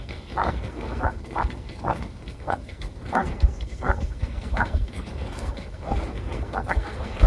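A flock of ducks calling faintly on the water: short calls, a little more than one a second.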